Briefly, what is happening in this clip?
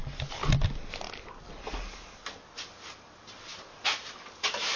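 Handling noises at a wooden workbench.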